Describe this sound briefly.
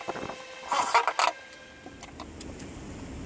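Metal drawer slides and tools being handled.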